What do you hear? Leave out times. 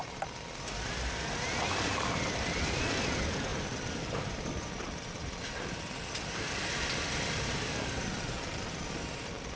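Vehicle engine sound in several louder passes, each with a whine that rises and falls in pitch over a low rumble.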